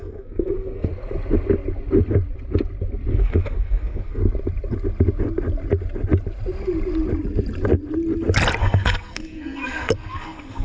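Swimming-pool water heard through an action camera held underwater: a muffled low rumble of moving water with many small knocks and bubbling clicks. Muffled voices come through the water, and a brighter rush of splashing noise swells about three-quarters of the way in.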